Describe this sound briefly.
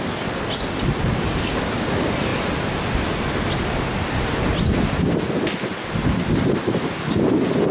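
Outdoor ambience: a small bird chirping over and over in short, high calls.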